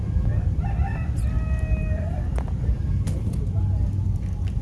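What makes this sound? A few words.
animal call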